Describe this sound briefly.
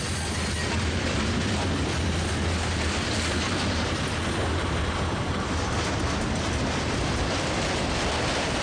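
A long freight train's cars, autoracks and covered hoppers, rolling past: a steady, loud rumble and clatter of steel wheels on rail.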